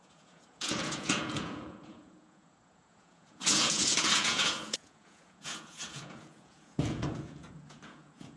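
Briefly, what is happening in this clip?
Handling noise from measuring and marking a corrugated metal roofing panel with a tape measure and a long level: a run of light clicks and rattles.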